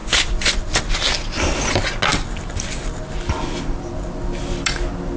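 A deck of tarot cards being shuffled by hand: a quick run of crisp card slaps and flutters, about three a second, that thins out after about two and a half seconds, with one sharp snap of a card just before the end.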